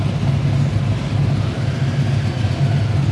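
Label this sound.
motorcycle engine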